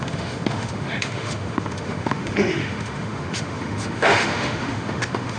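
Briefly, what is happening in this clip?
Tennis balls struck by rackets and bouncing on a hard court: short, sharp pops at irregular intervals over steady low background noise, with faint voices.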